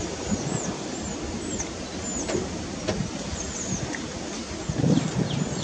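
Birds calling with short, high, hooked chirps, repeated every half-second or so, over a steady low rumble.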